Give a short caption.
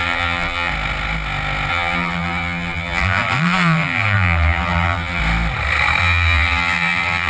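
HPI Baja 5B's small two-stroke petrol engine idling, heard close from the car's on-board camera.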